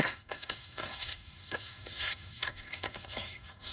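Paper banknotes rustling in a string of short scrapes and swishes, the sharpest about a quarter second in.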